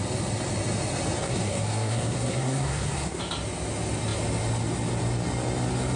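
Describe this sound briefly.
Vegetables sizzling in a wok over a gas burner, with a steady hiss and a few sharp knocks of the metal ladle against the wok.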